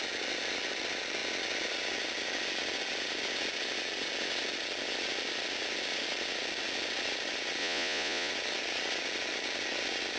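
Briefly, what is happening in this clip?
Small electric motors driving the plastic gear trains of a Lego Technic arm, a steady whirring with gear chatter as the arm moves.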